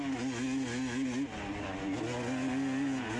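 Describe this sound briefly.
A loud motor running with a buzzing pitch that wavers up and down.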